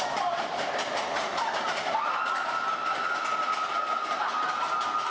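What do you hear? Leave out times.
Matterhorn Bobsleds ride car rolling along its steel track, with a steady loud rattle.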